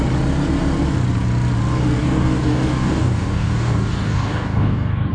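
ATV engine running steadily, an even low drone with a faint thin whine above it.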